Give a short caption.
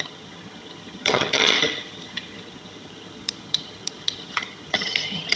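Handling noises around a plastic measuring jug of liquid soap: scattered light clicks and taps.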